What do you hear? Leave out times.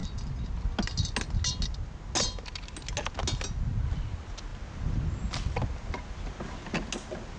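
Hard objects being handled and rummaged through: irregular clinks, clanks and knocks, some of them metallic, over a steady low rumble.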